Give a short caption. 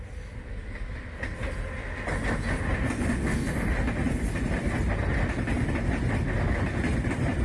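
Indian Railways electric multiple-unit passenger train passing close by, its wheels clattering on the rails.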